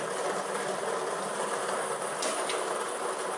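Lottery draw machine running, its numbered balls clattering steadily in the mixing chamber, with two light clicks about two seconds in.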